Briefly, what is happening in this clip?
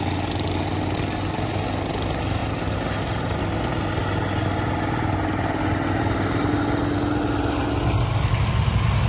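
Small garden tractor engine running steadily.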